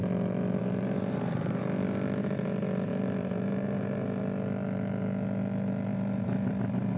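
Bored-up Yamaha Mio scooter's single-cylinder engine, taken out to 150cc, running loud at high, nearly steady revs through an aftermarket racing exhaust while being ridden, the pitch dipping briefly about a second in.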